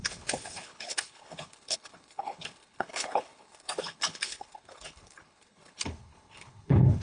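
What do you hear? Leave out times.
Hand woodworking on curved wooden boards: scattered light scrapes and taps of marking and handling the wood.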